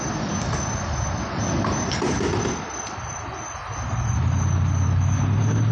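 Steady high-pitched insect chirring in the background. A low steady hum comes in about three and a half seconds in.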